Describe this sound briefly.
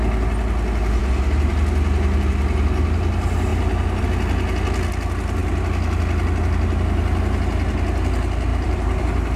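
Heavy diesel engines running.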